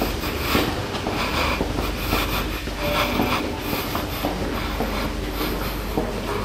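Footsteps of someone walking through an enclosed pedestrian tunnel, roughly two steps a second, mixed with scratchy rubbing noise from the hand-held camera, over a low steady hum.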